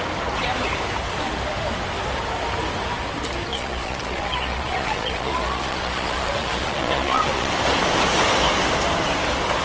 Liuqiu Township, Pingtung County - In front of the temple
In the square in front of the temple, Tourist, Sound of waves and tides
Zoom H2n MS +XY
Pingtung County, Taiwan, 1 November 2014